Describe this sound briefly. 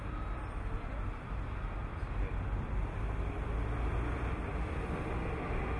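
Steady outdoor city ambience: a continuous low rumble of traffic and engines with an even wash of noise over it.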